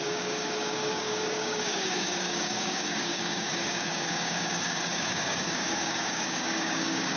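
Volvo EC290B tracked excavator running, a steady mechanical hum with a faint whine that drops in pitch about two seconds in, under a strong even hiss.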